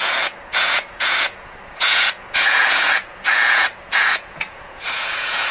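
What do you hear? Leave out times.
Aerosol can of carburetor cleaner spraying onto a carbon-coated engine piston top to dissolve the carbon: a quick run of short hissing spurts.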